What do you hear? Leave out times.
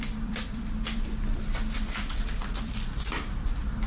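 Clear plastic shrink-wrap being slit with a pocket knife and peeled off a CD by hand, crinkling and crackling in irregular sharp clicks.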